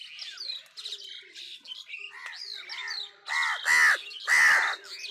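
A flock of house crows calling: a run of higher, short gliding squeaky calls, then several loud, harsh caws in the second half.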